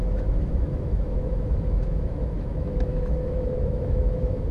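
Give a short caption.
Airbus A320 cabin noise while taxiing: the jet engines at idle give a steady low rumble with a steady hum over it, and there are a few faint clicks.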